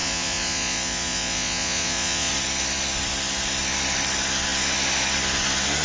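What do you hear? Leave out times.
Electric pressure washer running, its motor giving a steady hum under the hiss of the high-pressure spray hitting concrete.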